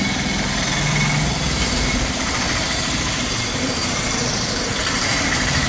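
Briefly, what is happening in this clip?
Street traffic: cars, motor scooters and auto-rickshaws passing with a steady engine and tyre rumble.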